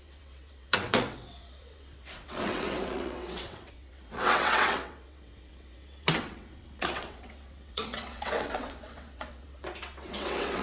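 Kitchen things being handled: scattered clicks and knocks and several short scraping or rustling swells over a steady low hum.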